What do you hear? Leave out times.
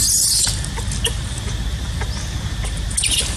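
Baby macaque giving short, high-pitched squeaks.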